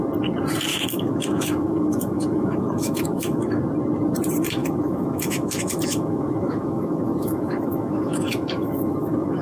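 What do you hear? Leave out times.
Steady low room hum with scattered small clicks and scratches, made as bent foamboard parts are held pressed together by hand while hot glue sets.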